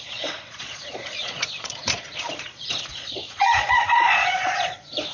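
Chickens clucking and chirping, with one short crow from a rooster about three and a half seconds in that lasts about a second and is the loudest sound.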